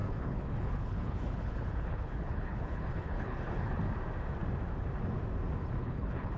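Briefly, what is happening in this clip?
Car driving at road speed: a steady, loud rumble of tyre and wind noise, heaviest in the low end, with no change through the drive.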